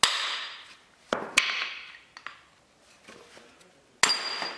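Hammer blows on a hardened 22 mm socket set inside a VAZ-2110 front wheel hub, knocking the hub out of the steering knuckle so that the bearing's inner race comes out with it. There are four sharp metal-on-metal strikes, each ringing briefly, and the second and third come in quick succession.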